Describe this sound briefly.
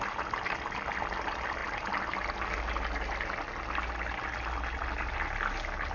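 Thin broccoli-and-potato curry gravy boiling hard in a pan: a steady, dense bubbling and popping of the liquid.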